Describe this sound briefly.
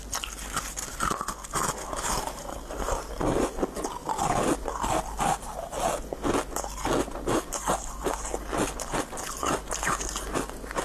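Close-miked biting and crunchy chewing of hard pink moulded treats: a dense run of crisp cracks and crackles, with louder bites now and then.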